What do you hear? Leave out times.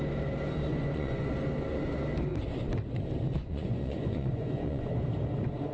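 Aircraft engines heard from inside the cockpit during a carrier landing: a loud, steady drone with a high whine.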